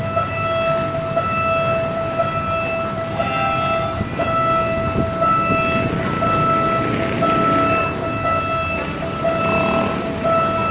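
A railway warning signal sounding one steady pitch almost without a break, with only brief dips, over a low background of city noise.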